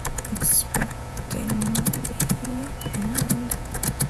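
Typing on a computer keyboard: a quick, uneven run of key clicks, with one louder keystroke about a second in.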